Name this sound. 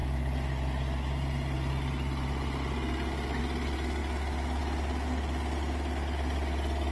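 tractor engine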